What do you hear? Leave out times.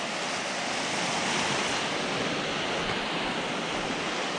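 Surf washing onto the beach in a steady, rushing wash that swells and eases slightly, with wind on the microphone.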